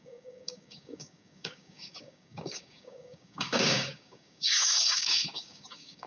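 Paper rustle of a book page being turned by hand: faint small ticks of handling, then a loud swish about three and a half seconds in and a longer one about a second later ending in a crisp snap of the page.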